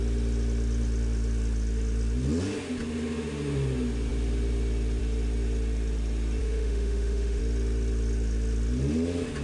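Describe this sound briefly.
2006 Honda Ridgeline's 3.5-litre V6 running through a Gibson cat-back exhaust.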